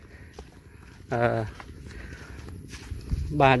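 Footsteps of a person walking on a dirt path through grass, faint and irregular. A short spoken sound comes about one and a half seconds in, and talking starts again near the end.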